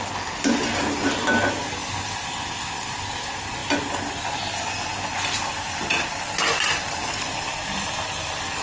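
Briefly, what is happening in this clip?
Wheat parotta deep-frying in a kadai of hot oil, a steady sizzle. A few sharp knocks break it.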